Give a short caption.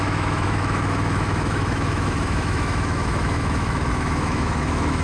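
A boat's engine running steadily with a low hum.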